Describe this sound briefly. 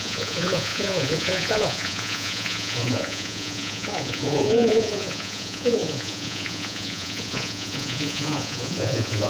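Fish pieces frying in hot oil in a pan, a continuous sizzle.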